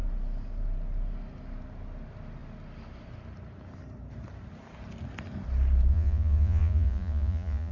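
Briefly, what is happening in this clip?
Car driving slowly over a rough, potholed track, its engine running steadily, with two stretches of louder low rumble and scattered small knocks from the bumps.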